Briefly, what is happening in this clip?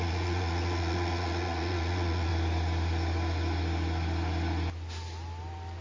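Heavy truck's diesel engine pulling steadily up a steep climb, a deep even drone at constant pitch.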